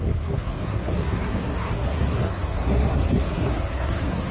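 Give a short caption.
Wind buffeting the microphone: a steady low rumble with irregular gusts.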